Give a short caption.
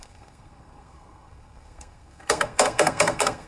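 Three bursts of quick metallic clicks from a small wrench on a BMW motorcycle's rear brake-caliper bleeder valve, as the valve is worked open and shut during a manual brake bleed.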